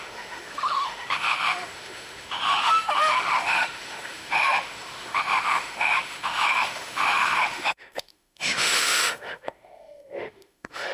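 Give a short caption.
Outdoor ambience with faint high bird chirps.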